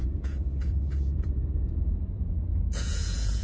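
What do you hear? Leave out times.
Low, steady rumble inside a car, with a man's heavy, distressed exhalations over it and a few small clicks.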